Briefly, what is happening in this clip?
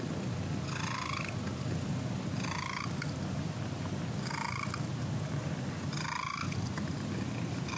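Domestic cat purring close up.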